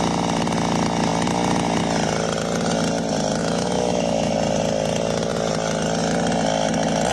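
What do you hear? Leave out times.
Piranha two-stroke petrol chainsaw cutting through a log.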